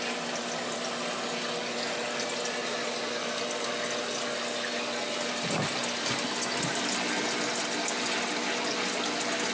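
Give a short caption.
Water running and splashing steadily through an aquarium refugium and sump's overflow pipes and filter socks, over a steady pump hum. Two short knocks break through.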